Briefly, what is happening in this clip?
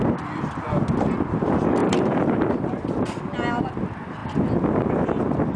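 A Welsh cob's hooves clip-clopping on gravel as he is led up to a horsebox.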